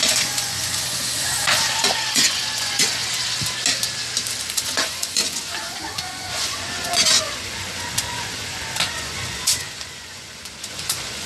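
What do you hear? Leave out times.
Metal spatula clinking and scraping against a wok as pork fries with a faint sizzle.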